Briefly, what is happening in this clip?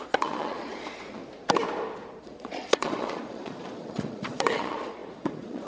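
Tennis rally on a grass court.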